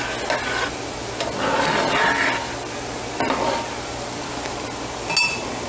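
A large spoon stirring and scraping a thick cream sauce in a skillet, with a couple of knocks, then one sharp ringing clink of the utensil against the pan about five and a half seconds in.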